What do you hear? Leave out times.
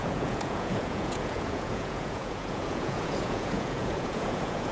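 Sea waves washing against a rocky shore, a steady rush of surf.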